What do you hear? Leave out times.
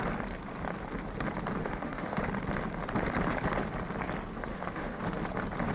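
Bicycle tyres rolling over a gravel and dirt trail: a steady crunching hiss dense with small clicks and rattles from the bike.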